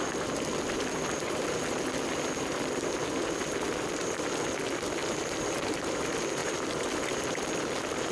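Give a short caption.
Stew bubbling at a full boil in a shallow aluminium pan on a portable gas burner.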